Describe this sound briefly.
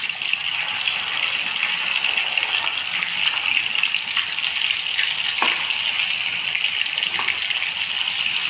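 Rohu fish steaks frying in hot oil in a pan: a steady, even sizzle.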